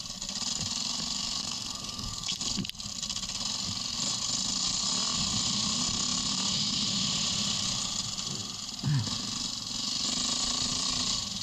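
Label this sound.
motorcycle engine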